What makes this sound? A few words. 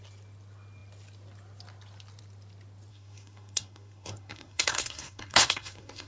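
slime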